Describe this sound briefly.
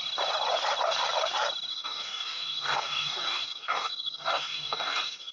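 Metal ladle stirring and scraping a pan of soybean-and-potato curry on a portable gas stove, in irregular strokes with a few sharp clinks. Night insects chirp steadily and high-pitched throughout.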